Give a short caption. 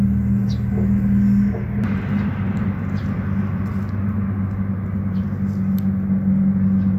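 A motor or engine running steadily with a low hum.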